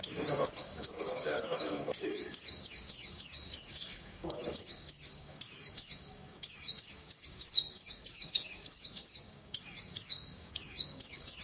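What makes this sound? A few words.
white-eye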